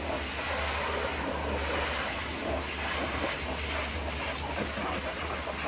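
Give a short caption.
High-pressure water jet from a pressure washer spraying the windshield and grille of a truck cab: a steady hiss and spatter of water on metal and glass, over a steady low hum.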